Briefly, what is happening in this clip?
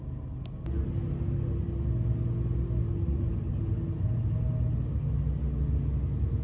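Steady diesel engine and road rumble inside a moving Scania K340EB4 / Irizar Century coach, heard from a passenger seat.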